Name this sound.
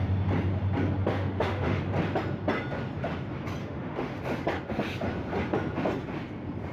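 freight train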